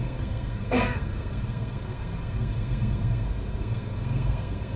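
Steady low background hum from the recording room, with one brief sharp sound about a second in.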